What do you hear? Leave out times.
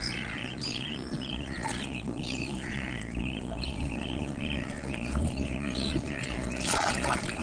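Many birds chirping faintly over a low steady background noise outdoors.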